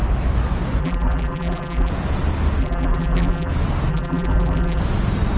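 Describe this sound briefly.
Steady low rumble and hiss of outdoor background noise, strongest in the bass, with no distinct events.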